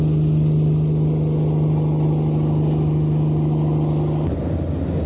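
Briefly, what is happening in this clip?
Engines of small nori-farming fishing boats running at speed as they pass, a steady engine note over the rush of water.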